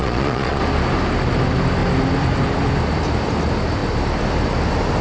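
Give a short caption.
Steady low rumble and hum of outdoor street background.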